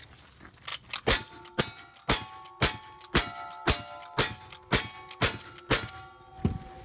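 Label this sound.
rifle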